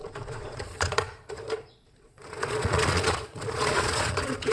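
Small plastic toy cars being handled and pushed across a tabletop: a few sharp plastic clicks about a second in, then long stretches of continuous rattling as their wheels roll.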